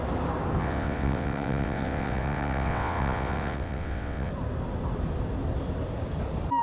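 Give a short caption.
Street traffic noise.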